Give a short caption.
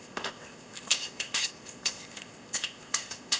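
A metal fork clinking and scraping against a plate and a pot of ramyun noodles during eating, with small mouth sounds of eating.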